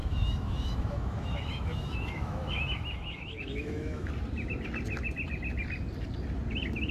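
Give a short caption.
Small birds chirping and twittering repeatedly.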